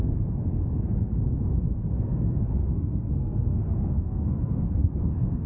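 Steady low wind rumble buffeting the microphone of a camera mounted on the outside of a car moving at road speed, mixed with the car's road noise.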